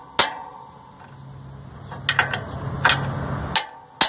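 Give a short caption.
Handling noise from a phone camera being moved and set in place: scattered sharp knocks and clicks.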